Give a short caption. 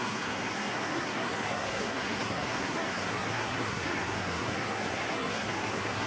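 Steady rush of water flowing over a spillway and down a shallow stream.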